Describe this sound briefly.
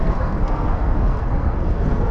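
Road traffic passing a moving bicycle: cars going by over a steady low rumble.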